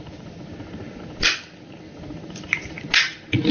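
Small clear plastic compartments of a storage organizer box being snapped into the case: two sharp plastic clicks a little under two seconds apart, then a clatter of lighter clicks and rattles near the end.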